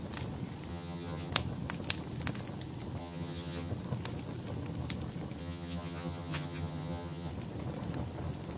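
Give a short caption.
Crackling fire ambience: a steady low rumble with irregular sharp pops and crackles scattered throughout.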